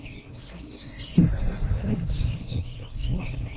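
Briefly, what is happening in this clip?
Birds chirping and calling with a steady high insect buzz behind them.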